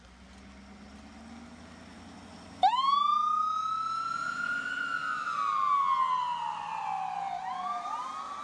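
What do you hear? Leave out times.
Ambulance engine running.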